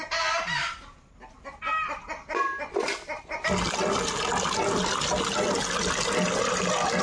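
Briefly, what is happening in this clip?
Chickens clucking.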